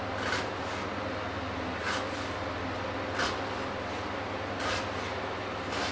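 Kitchen knife chopping an onion on a wooden cutting board: five separate cuts, about one every second or so, over a steady low hum.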